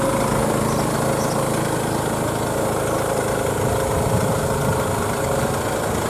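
A car engine idling steadily: an even, low hum with no change in speed.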